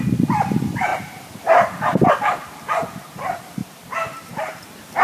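A dog barking in a run of short, high yips, about a dozen over a few seconds, with a low rumble on the microphone near the start and again about two seconds in.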